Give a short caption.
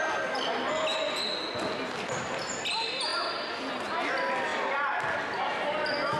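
Basketball game in play on a hardwood gym court: a basketball bouncing and sneakers squeaking in short, high chirps, over a steady murmur of voices and shouts from players and spectators, echoing in the large gym.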